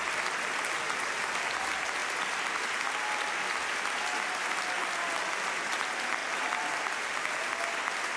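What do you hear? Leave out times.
A large audience applauding steadily, with a few voices calling out above the clapping.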